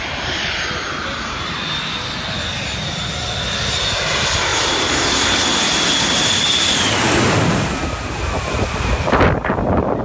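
Jet airliner on low final approach passing directly overhead: the engine whine and rumble build steadily, peak as it passes, then fall in pitch as it moves away. Rough bursts of loud noise follow near the end.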